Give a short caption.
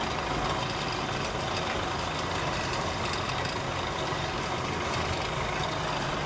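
Coconut shell charcoal carbonization plant machinery running with a steady, even mechanical noise.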